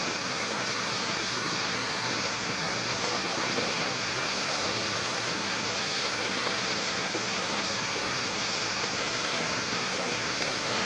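Cloudburst floodwater and debris flow pouring down a rocky cliff gully: a steady, loud rushing of muddy water.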